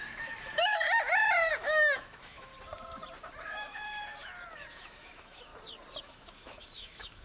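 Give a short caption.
A flock of chickens: roosters crowing again and again, with hens clucking between the crows.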